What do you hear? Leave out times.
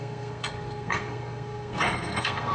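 Moxon vise in use: a wooden board knocks against the vise's wooden jaws and the metal handwheels clink as they are handled. A handful of sharp knocks and clicks.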